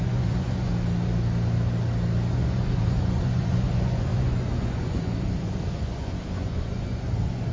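Steady low hum of running machinery with a constant rushing noise beneath it.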